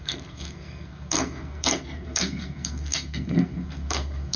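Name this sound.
slime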